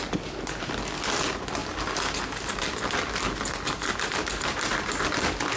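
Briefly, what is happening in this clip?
A FedEx courier bag crinkling and rustling in many short, irregular crackles as it is handled and cut open with scissors.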